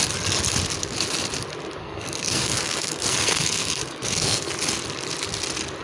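Clear polythene bag crinkling as it is handled and pulled about over a pile of roasted clay chunks, in irregular spells, loudest right at the start and again around the middle.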